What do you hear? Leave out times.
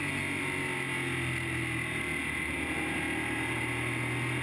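A modified race car's engine running hard, heard from inside the cockpit at speed.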